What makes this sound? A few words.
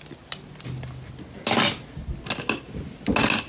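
makeup tools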